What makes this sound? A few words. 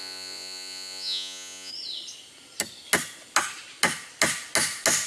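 wood chopping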